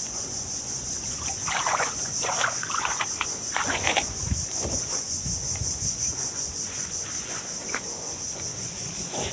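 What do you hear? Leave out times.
Paddle strokes moving a small outrigger boat through water.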